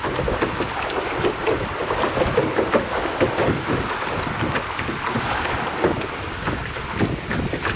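Rushing, splashing whitewater of a shallow, rocky rapid around a canoe running through it: a loud, dense wash of water with many short splashes.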